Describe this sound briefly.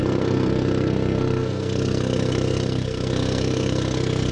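Honda 16 hp boat engine running loud and steady at cruising speed, pushing an outrigger boat, with water rushing past the hull.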